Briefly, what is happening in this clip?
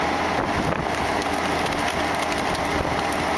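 A mini excavator's diesel engine runs steadily under hydraulic load while the rotating screw cone of a Black Splitter log splitter bores into a log.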